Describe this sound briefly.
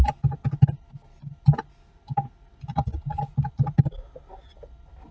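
Computer keyboard being typed on.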